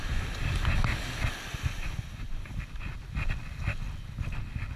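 Wind buffeting the microphone with a low, uneven rumble, over the wash of surf. Short knocks and scuffs come through it, one sharp knock about a second in and a quicker run of them later, from footsteps and handling of the moving camera.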